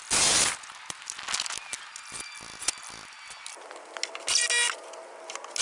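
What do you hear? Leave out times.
A thin plywood strip and wooden frame being handled and fitted together: scattered knocks and clicks.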